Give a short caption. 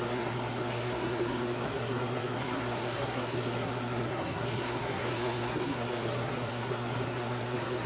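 Electric rotary floor scrubber running steadily as its brush scrubs a soapy rug: a constant motor hum with a brushing hiss.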